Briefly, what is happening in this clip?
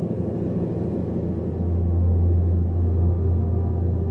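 Aircraft cabin noise in flight: a steady low rumble from the engines and airflow.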